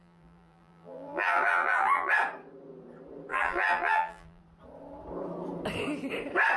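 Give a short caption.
Small white dogs barking in rapid volleys, several bursts of quick barks with short pauses between them. A low steady hum runs underneath.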